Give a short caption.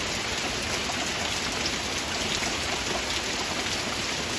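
Steady heavy rain falling, a dense even wash of sound dotted with many small drop impacts.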